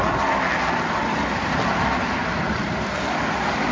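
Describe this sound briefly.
Several Ford Crown Victoria race cars' V8 engines running at speed around a short oval track, heard as a steady, dense engine noise.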